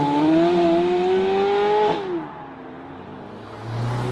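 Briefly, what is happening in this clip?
Several Ferrari mid-engined V8 sports cars, among them a 360 and F430s, accelerating hard one after another. Each engine note climbs steeply and drops back at every upshift before climbing again.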